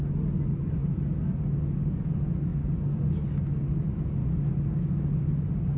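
Steady, loud low mechanical drone with a constant deep hum that does not change in pitch, and a few faint ticks.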